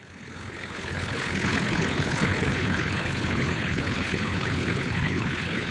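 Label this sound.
tractor engine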